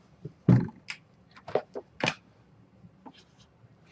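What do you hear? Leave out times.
Hands handling a shrink-wrapped trading-card box and writing a number on its wrap with a marker: scattered short taps, rubs and squeaks.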